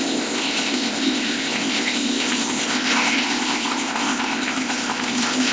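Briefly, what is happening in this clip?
Garden hose spray nozzle spraying a steady hiss of water, hosing manure out of the droppings gutters under the rabbit cages.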